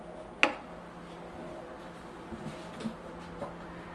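Light clicks of a metal spoon against a china bowl of melted white chocolate: one sharp click about half a second in, then a few softer taps near the end, over a steady low hum.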